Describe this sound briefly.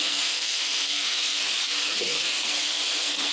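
Squid, cuttlefish and monkfish pieces sizzling steadily in hot oil in a steel paella pan over a high gas flame, fried hard so the cuttlefish doesn't release its water. A few faint clicks come through the sizzle.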